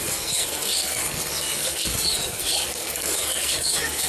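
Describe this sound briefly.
Shallow river water running over a rocky bed, with many small birds chirping throughout.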